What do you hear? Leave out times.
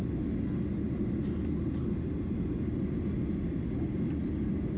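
Steady low rush of cabin noise inside a Boeing 737-800 in flight: airflow and the hum of its CFM56-7B turbofan engines, even throughout.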